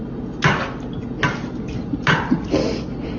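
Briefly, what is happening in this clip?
A dog eating and drinking from stainless steel bowls.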